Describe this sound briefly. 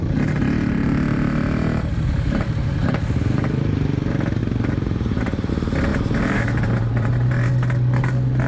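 Yamaha RX-King two-stroke single running under way through its Packing Power standard-style exhaust, its note holding steady for stretches and shifting with the throttle.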